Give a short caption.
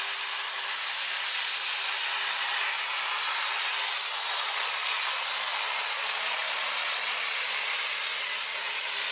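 Super stock diesel 4x4 pickup pulling the sled at full power: a loud, steady engine and turbocharger scream.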